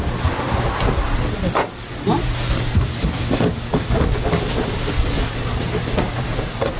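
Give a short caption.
Busy bakery kitchen background.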